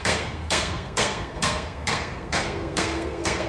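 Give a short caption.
Hammer blows on metal.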